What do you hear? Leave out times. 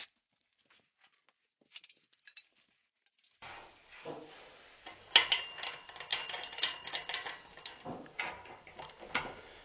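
Hands starting a bolt by hand into a metal bed-frame joint: small metallic clicks and rubbing.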